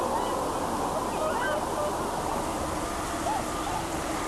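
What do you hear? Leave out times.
A flock of swans calling: a steady chorus of many distant honking calls.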